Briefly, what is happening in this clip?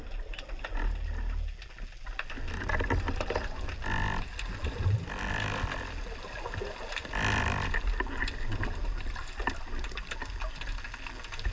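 Underwater sound picked up by an action camera in its waterproof housing during a dive: a steady low rumble of moving water, broken by a few short muffled hums.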